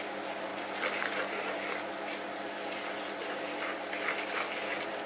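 Wooden spatula stirring flour and water into a wet, shaggy bread dough in a mixing bowl: soft, irregular scraping and squelching over a steady low hum.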